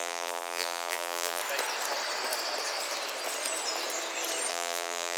Avenue Michal, Paris, France - Walk in Buttes-Chaumont from the main gate to the lake
Walk-in, by winter day, Buttes-Chaumont parc from the main gate to the lake, I took several ambiances in front of the main gate and into the parc: Traffic outside of the parc, the chirp of the bird in the woods, and the screech of the children, snatches of jogger's conversations and stroller's
France métropolitaine, France, 22 January 2021